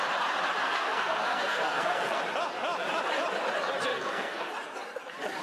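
Studio audience laughing together, steady and loud, easing off slightly near the end.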